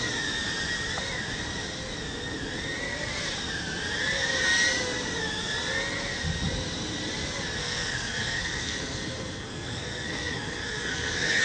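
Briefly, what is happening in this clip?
Whine of a tiny whoop quadcopter's (Eachine UR65) motors and propellers in flight, recorded by the drone's own onboard camera microphone. The pitch wavers up and down with the throttle.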